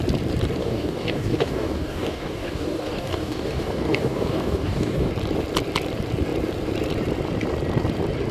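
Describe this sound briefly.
Road bike on the move: a steady low rush of wind and tyre noise, with a few sharp clicks.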